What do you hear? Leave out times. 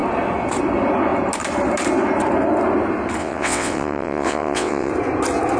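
Skateboard on rough asphalt.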